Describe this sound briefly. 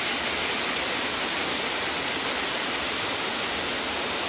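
Small waterfall spilling in thin strands over a rock ledge into a shallow rocky creek.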